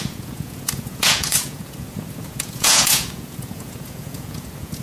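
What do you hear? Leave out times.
Wood fire in a fireplace crackling.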